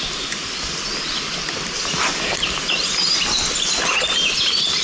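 Small birds chirping in quick, short notes over the steady rush of river water, with a sharp click about two and a half seconds in.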